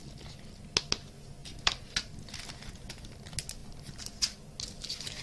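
Small clear plastic bag of crystal diamond-painting drills being handled and crinkled, with scattered sharp clicks and ticks through the handling.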